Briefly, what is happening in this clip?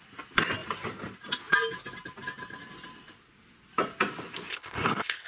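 Angle grinder cutting the steel of an old car shock absorber clamped in a vise.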